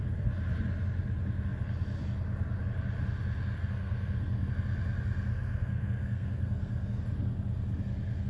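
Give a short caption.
A Bobcat skid-steer loader's diesel engine runs steadily as the machine pushes snow with a Boss snow-pusher blade.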